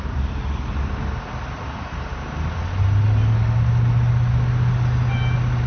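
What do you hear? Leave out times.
Fire engine's diesel engine running as the truck pulls out, turns and drives away.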